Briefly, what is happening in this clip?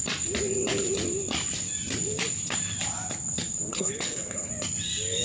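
Steady high-pitched chirring of an insect chorus, with scattered light clicks and short, faint wavering voice-like tones.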